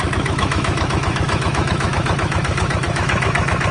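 Kubota RT155 single-cylinder diesel engine on a walk-behind tiller, running steadily with a rapid, even chug.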